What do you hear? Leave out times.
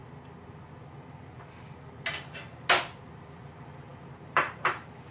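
A metal slotted spoon and dishes clinking.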